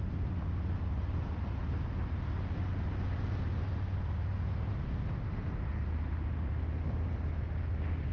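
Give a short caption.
Motorcycle engine running steadily under way, with a constant rush of wind and road noise.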